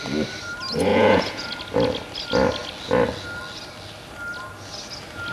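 Hippopotamus grunting: one long grunt about half a second in, then three shorter grunts evenly spaced, with small birds chirping.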